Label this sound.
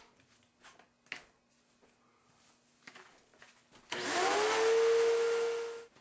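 vacuum cleaner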